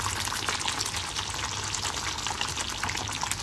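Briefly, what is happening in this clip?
Chicken karahi curry sizzling in its oil on high heat: a faint, steady frying hiss with many small spits and crackles.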